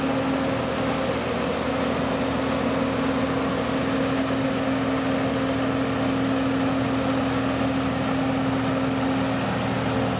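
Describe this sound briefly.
John Deere 5830 self-propelled forage harvester running at steady working speed while chopping maize, a constant engine drone with held tones.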